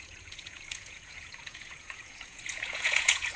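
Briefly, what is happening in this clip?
Shallow stream water trickling and running over stones and through a small wooden sluice box.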